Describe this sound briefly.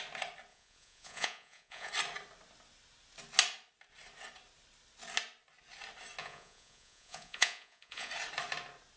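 Chef's knife slicing a red bell pepper into strips on a glass cutting board.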